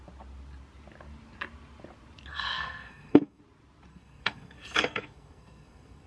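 Metal fork clinking against ceramic plates while eating: a handful of sharp clicks, the loudest about three seconds in and a quick cluster a second and a half later, with a short rustling hiss just before the loudest click.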